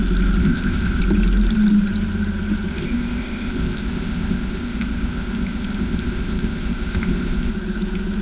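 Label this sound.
boat motor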